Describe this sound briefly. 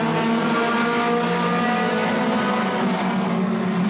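Several mini stock race car engines running together in a steady drone as the field circles at caution pace.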